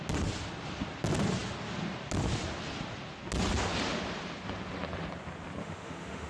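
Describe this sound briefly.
Italian multi-break aerial firework shell bursting break after break.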